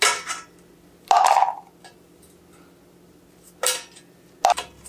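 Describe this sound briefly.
Sharp metal clicks, taps and clinks of hand tools working pieces of a seized seat post out of a steel bike frame's seat tube, with bits dropped into a plastic cup.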